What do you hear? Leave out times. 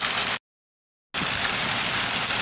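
Steady rush of wind and water on the microphone over the low, steady hum of the fishing boat's engine under way.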